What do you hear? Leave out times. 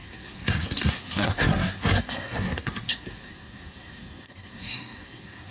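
Scattered computer mouse clicks over near silence.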